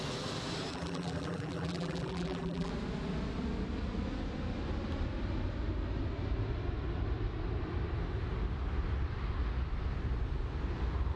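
Four-engine jet airliner flying away: a high engine whine falls in pitch as the aircraft recedes, over a continuous jet roar with a sweeping, phasing quality. A deep rumble grows stronger in the second half.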